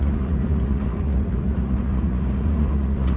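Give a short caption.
MAN TGX truck's diesel engine and road noise heard from inside the cab while driving, a steady low drone that holds without changing.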